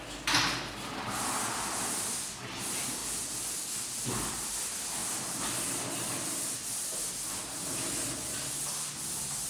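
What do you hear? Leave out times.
Sliding chalkboard panels being pushed along their rails.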